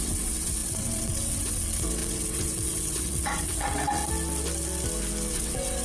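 Spiced onion-tomato masala with peas and freshly added curd sizzling in the pan as it is stirred, with one sharp knock about three and a half seconds in.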